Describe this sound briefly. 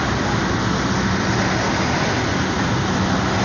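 A steady low engine rumble with an even hiss over it.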